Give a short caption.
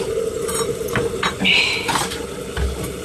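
Metal kitchen utensils, likely tongs, clinking and knocking against an iron tawa griddle while rotis are turned, a handful of separate clinks over a steady low hum.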